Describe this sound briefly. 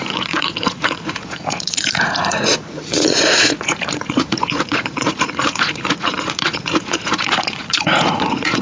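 Close-miked eating sounds of a person chewing kimchi stew and rice: wet chewing with soft crunches and mouth clicks.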